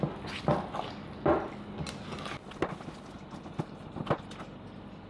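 A spoon working sticky no-knead bread dough in a bowl: about seven irregular knocks and scrapes of the spoon against the bowl, with soft squelches of the dough.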